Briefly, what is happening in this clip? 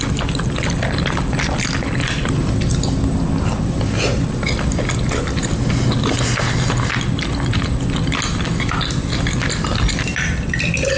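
Close-miked chewing and biting of soup dumplings (xiaolongbao), with many small mouth clicks and smacks.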